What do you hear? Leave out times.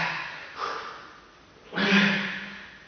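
A man breathing hard during press-ups.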